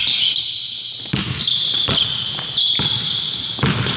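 A basketball being dribbled on a hardwood gym floor, with irregular bounces, mixed with frequent high-pitched sneaker squeaks as players cut and shuffle.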